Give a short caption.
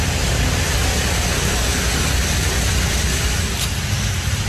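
Steady low outdoor rumble with a fainter hiss above it, holding at an even level.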